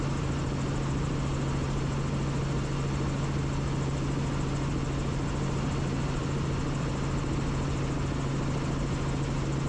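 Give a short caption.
Helicopter in flight: a loud, steady drone of rotor and engine, with a strong constant low hum under an even wash of noise.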